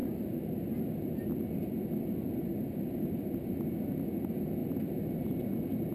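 Steady low rumble of a small aircraft's engines at taxi power, heard from inside the cockpit as the plane rolls slowly toward its parking spot.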